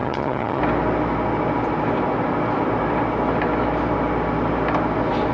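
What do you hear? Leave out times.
Steady machine-like hum and hiss, with a few faint light ticks scattered through it.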